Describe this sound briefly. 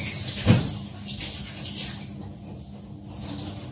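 Kitchen tap running into the sink as a houseplant is rinsed under the water.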